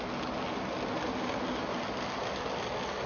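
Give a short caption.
HO scale model steam locomotive and passenger coaches rolling along the track.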